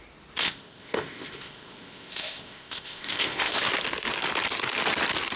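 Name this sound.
plastic bag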